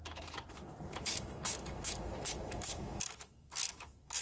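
Socket ratchet clicking as the nut and bolt of a car battery's hold-down bracket are tightened: a run of faint, quick clicks from the ratchet's pawl, starting about half a second in.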